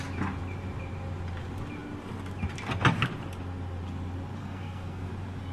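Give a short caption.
Radio-controlled model dumper running with a steady low hum.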